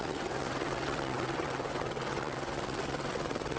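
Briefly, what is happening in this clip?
Steady engine and road noise of a moving vehicle heard from inside it, a constant low hum under an even rush, with no break.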